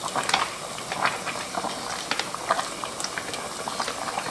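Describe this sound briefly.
Water boiling in a cooking pot as a bundle of thin wheat noodles is pushed down and stirred in, with scattered clinks of utensils and pot.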